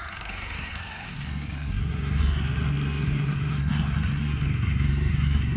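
An engine running steadily with a fast even beat, growing louder over the first couple of seconds and then holding level.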